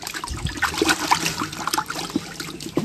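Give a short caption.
Small live fish splashing in a bucket of water as fish picked out of a wet cast net are dropped in: irregular little splashes and drips.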